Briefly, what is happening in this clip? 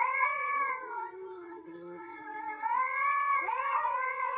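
Two cats yowling at each other in a face-off: long, drawn-out caterwauls that waver and bend in pitch.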